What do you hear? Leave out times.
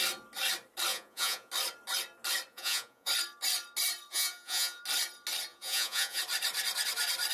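Sandpaper rubbed by hand back and forth over the rust-pitted steel blade of an antique butcher's cleaver in fast scraping strokes, to take off the rust, with two short pauses.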